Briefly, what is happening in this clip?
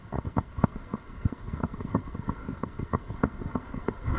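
Spinning reel cranked during a jig retrieve.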